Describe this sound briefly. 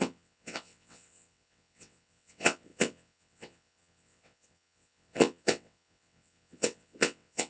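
Silicone buttons of a simple dimple fidget toy being pushed in, popping about a dozen times at uneven intervals, several in quick pairs and threes.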